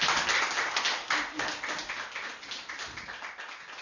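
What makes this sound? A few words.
audience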